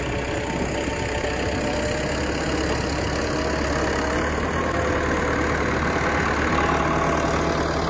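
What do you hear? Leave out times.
Versatile 150 four-wheel-drive tractor's diesel engine running steadily while its front loader pushes through a snow drift, the engine note shifting a couple of times as the load changes.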